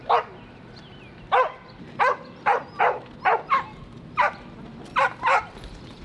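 A herding dog barking repeatedly: about eleven short, sharp barks at an uneven pace, some coming in quick pairs.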